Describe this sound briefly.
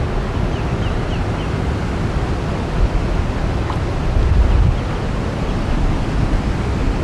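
Steady outdoor rushing noise.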